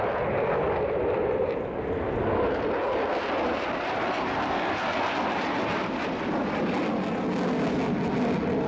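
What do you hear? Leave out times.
F-15J Eagle fighter's twin F100 turbofan engines, a steady loud jet roar as the jet manoeuvres overhead.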